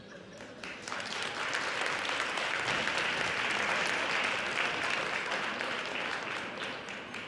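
Audience applauding: the clapping builds about half a second in, holds, then thins out near the end.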